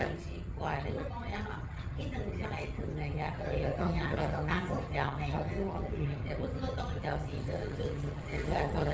北濱公園, 蘇澳鎮南寧里 - in the Park
in the Park, Traffic Sound, Hot weather, A group of tourists being brewed coffee and a chat
28 July 2014, 15:36